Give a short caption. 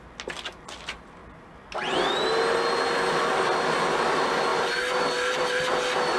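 Plastic parts clattering as the filter is fitted into the top of a bagless upright vacuum's canister.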